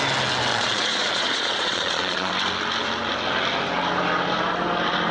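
An F-16 jet fighter and a P-51 Mustang flying past together in formation: the jet engine's rush mixed with the Mustang's V-12 piston engine and propeller drone, steady and loud.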